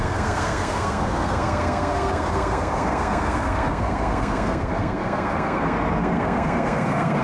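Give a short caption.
Airliner engines at close range: first a Dash 8 turboprop climbing away with full power.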